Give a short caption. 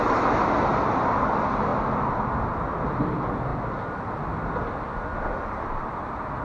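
Road traffic on the bridge overhead.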